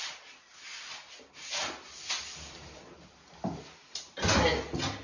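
Paper-hanging brush swishing over damp lining paper on a wall in several soft strokes. About four seconds in, a louder bump and rustle.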